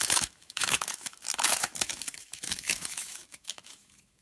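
Foil wrapper of a Panini Classics football card pack being torn open and crinkled by hand: a run of quick crackling rustles that fades out about three and a half seconds in.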